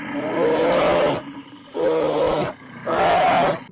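Three loud, hoarse animal calls, each about a second long with short gaps between, then an abrupt cut near the end to a clearer, steadier pitched call.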